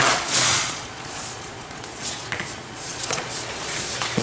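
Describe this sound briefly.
Plastic bags crinkling and rustling as parts are handled and unwrapped.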